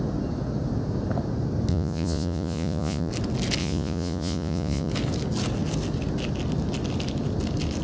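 Plastic bubble wrap and film crinkling and crackling in irregular bursts as fingers pull it from the end of a taped packing tube, starting about one and a half seconds in, over a steady low background rumble.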